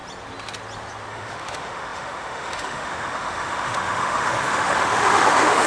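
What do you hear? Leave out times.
A diesel-hauled freight train approaches and runs past, its wheels clattering on the rail joints with steady squealing.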